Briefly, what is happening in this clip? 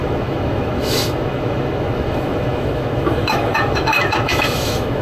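Metal clicks and clinks from a bottle-jack hydraulic press as its steel pump handle is fitted into the jack and worked.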